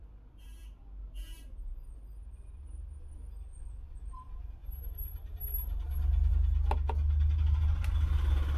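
Motor-vehicle traffic: a low engine rumble swells about six seconds in and stays loud, with a couple of sharp clicks near seven seconds.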